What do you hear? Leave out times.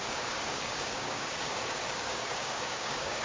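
Artificial garden waterfall: a column of water falling from a spout high on a stone wall and splashing steadily into a shallow pool below.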